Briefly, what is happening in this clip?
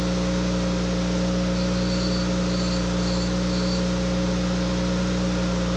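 Electric chain grinder's motor running with a steady hum while sharpening a 3/4-pitch harvester saw chain, with short high rasps in little runs of three or four as the wheel touches the cutter teeth.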